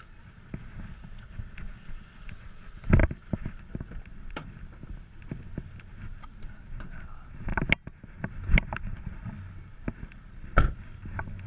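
Knocks and clunks of a house door latch and a car door being handled, over a steady low rumble of movement on a body-worn camera's microphone. The sound cuts off suddenly near the end.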